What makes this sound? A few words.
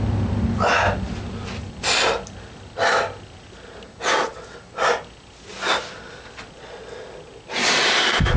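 breathing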